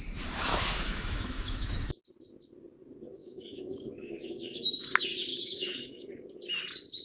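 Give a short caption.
Woodland birdsong.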